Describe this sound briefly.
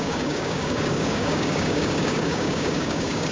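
Large historic multi-cylinder diesel engine running steadily, a loud, even mechanical beat.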